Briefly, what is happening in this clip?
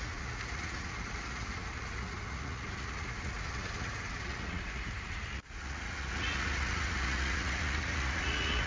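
Auto-rickshaw engine running and road noise, heard from the passenger seat inside the open cabin as it drives, with other traffic around.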